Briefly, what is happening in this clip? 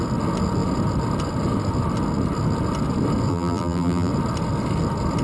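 Wind buffeting and road noise on a handlebar-mounted GoPro on a moving bicycle.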